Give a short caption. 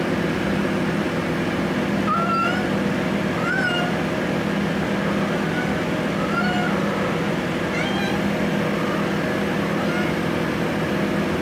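A cat meowing.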